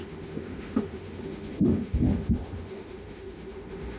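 Hands scrubbing shampoo lather through wet curly hair, a soft rubbing, with a few short dull thumps, three of them close together about two seconds in.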